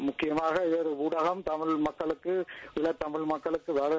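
Speech only: a person talking continuously, with no other sound standing out.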